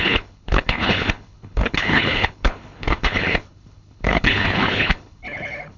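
A rotary telephone dial being turned and let run back five times, each return a quick run of clicks. Then the ringback tone sounds in the handset, one double ring of two short pulses, the sign that the call has gone through and the other phone is ringing.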